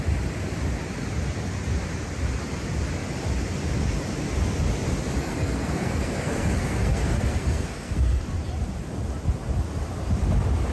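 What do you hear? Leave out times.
Surf breaking and washing up over a sandy shore, with wind gusting on the microphone as a low rumble.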